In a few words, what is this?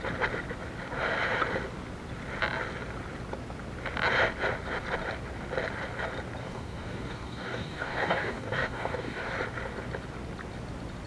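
water lapping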